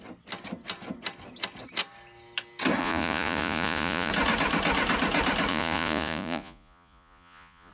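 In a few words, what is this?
car engine cranking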